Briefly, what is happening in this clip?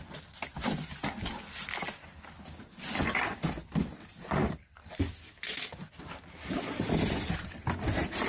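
Cardboard boxes being unpacked and opened: a box cutter slitting packing tape, cardboard flaps tearing and scraping, and packing wrap crinkling. Scattered knocks come from boxes being handled.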